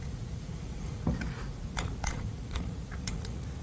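Handful of sharp clicks from the steel action of a Roper revolving shotgun being worked by hand, its bolt and magazine follower moved back and forth; the two loudest clicks come close together about two seconds in.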